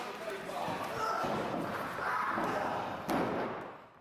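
Thuds of wrestlers' bodies against a wrestling ring's ropes and mat, with one sharp, loud thud about three seconds in; the sound then fades out.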